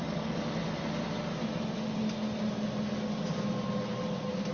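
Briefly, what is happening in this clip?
Mercedes-Benz O500LE city bus under way, heard from inside the passenger cabin.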